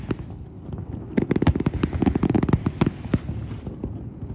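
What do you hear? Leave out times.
Large fireworks display: aerial shells bursting in rapid, continuous succession, a dense run of sharp bangs and deep booms with crackling among them.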